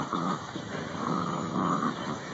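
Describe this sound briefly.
Puppies growling while tugging on a rope toy in play.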